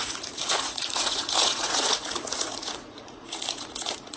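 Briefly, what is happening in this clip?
Plastic bag of Hershey's Kisses crinkling in several bursts as it is handled and cut open with scissors.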